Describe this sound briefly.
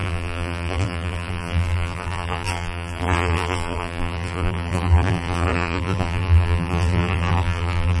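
Heavy rain falling.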